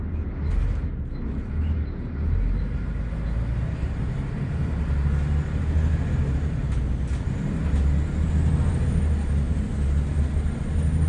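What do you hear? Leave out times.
Single-decker bus heard from inside the cabin while driving: a steady low engine rumble with road noise.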